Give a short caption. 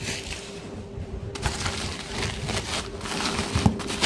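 Plastic parts bags and bubble wrap crinkling and rustling as hands dig through a packed cardboard box, in two longer spells with a few sharp crackles. A faint steady hum runs underneath.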